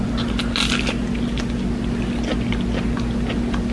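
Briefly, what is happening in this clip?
Close-miked eating of a flaky cream cheese danish.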